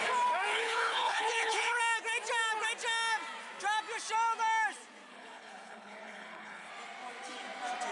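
A spectator's high-pitched voice yelling a rapid string of short shouts over indoor arena crowd chatter. The shouting stops about four and a half seconds in, leaving only the crowd's hubbub.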